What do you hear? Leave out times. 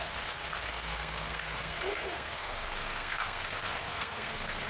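Heavy rain pouring steadily as an even hiss, splashing on wet concrete and ground.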